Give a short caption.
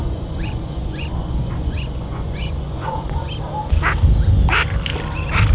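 Brazilian teal calling.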